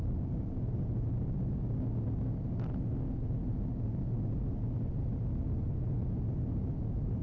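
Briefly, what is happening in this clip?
Airliner engines and cabin noise heard from inside the passenger cabin: a loud, steady low hum.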